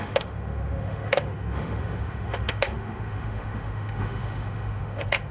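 Scattered sharp metallic clicks and clinks from hand tools and fittings being worked in a car engine bay, while the boost solenoid bracket is unbolted. There are single clicks about every second or so, and three in quick succession near the end. All of it sits over a steady low hum.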